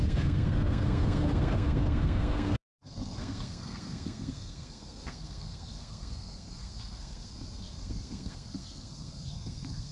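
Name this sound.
outdoor ambience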